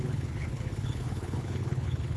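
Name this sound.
vehicle engine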